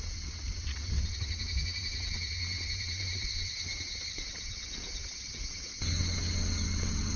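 Cicadas chirring with a steady, pulsing high buzz over a low steady rumble. The sound steps up louder about six seconds in.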